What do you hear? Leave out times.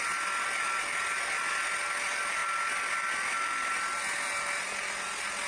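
Handheld electric heat gun running steadily.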